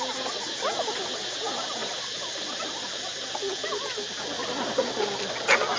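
Tropical forest ambience: a steady high insect hiss with many short chirping animal calls, and a burst of louder, sharper sounds near the end.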